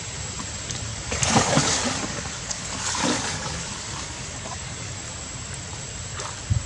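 Young macaques splashing about in a shallow pool over a steady wash of water, with two bouts of heavier splashing, the louder about a second in and another about two and a half seconds in.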